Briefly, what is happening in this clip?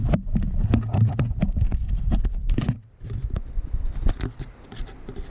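Handling noise of fingers on the camera, rubbing and knocking against the body and microphone.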